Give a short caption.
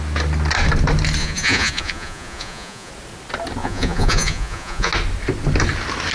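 Irregular clicking and rattling from things being handled close to the microphone.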